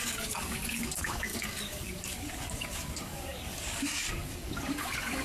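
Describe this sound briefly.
Hands washing small fish in a stainless-steel bowl of water: water sloshing and dripping, with fingers and fish knocking against the bowl.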